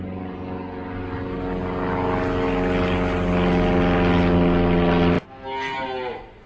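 A steady engine drone, slowly growing louder, that cuts off abruptly about five seconds in. Just after, a dairy cow moos once, briefly.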